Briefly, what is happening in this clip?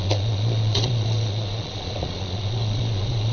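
Steady low machine hum in the workshop, with a few light clicks and taps of laptop casing parts being handled.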